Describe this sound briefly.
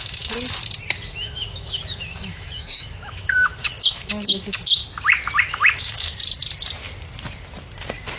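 Birds chirping and calling in quick series of short, sharp notes.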